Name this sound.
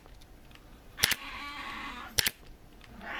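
camera shutter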